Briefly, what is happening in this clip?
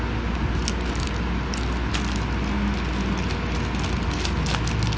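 Clear plastic wrapping crinkling and crackling as small perfume travel atomizers are handled and unwrapped from their sleeves.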